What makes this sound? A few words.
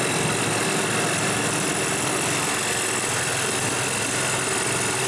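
power tool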